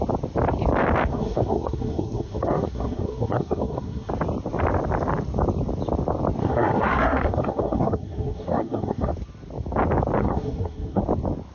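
Wind buffeting the microphone, with rustling, loud and gusty throughout.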